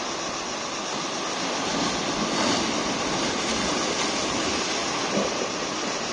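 Surf breaking against rocks and washing back over them: a steady rush of sea noise that swells a little about one and a half to two and a half seconds in.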